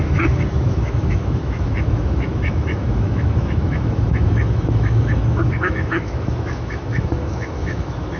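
Mallard ducks quacking: a steady run of short quacks a few tenths of a second apart, with louder bunches of quacks at the start and about five and a half seconds in.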